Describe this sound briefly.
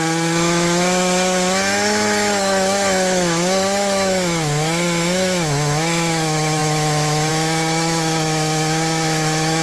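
Stihl MS461 two-stroke chainsaw with a 32-inch bar running at high speed while cutting through a log.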